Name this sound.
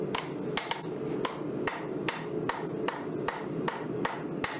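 forging hammer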